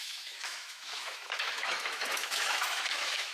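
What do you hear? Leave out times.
An Opel Kadett GSI's plastic dashboard scraping, rustling and knocking against the car's body as it is worked loose and lifted out, with sharp clicks.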